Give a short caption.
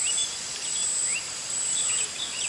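Outdoor ambience of insects and birds.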